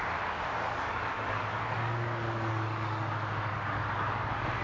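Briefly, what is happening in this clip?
Airbus A340-600's four jet engines at takeoff thrust as it rolls down the runway and climbs away: a steady, loud rushing noise with low tones that glide slowly.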